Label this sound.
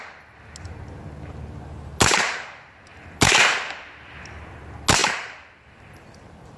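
rifle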